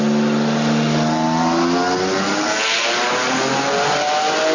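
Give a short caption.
Noble M12 GTO-3R's twin-turbocharged Ford Duratec V6 on a chassis dyno, pulling hard through the gears.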